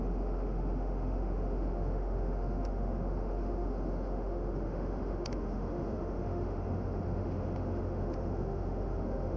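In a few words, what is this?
engine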